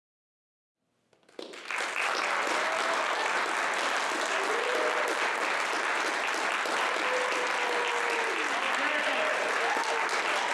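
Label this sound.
applause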